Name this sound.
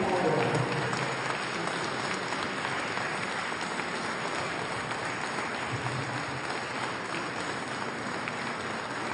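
applause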